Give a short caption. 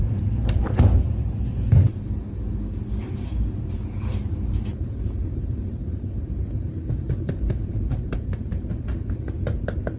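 Knocks and clinks of cookware being handled: a few separate knocks of a metal pot and tray.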